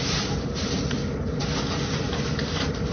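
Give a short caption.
A cat eating wet food from a bowl: soft, irregular wet chewing and licking sounds.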